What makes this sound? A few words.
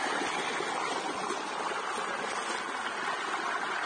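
stream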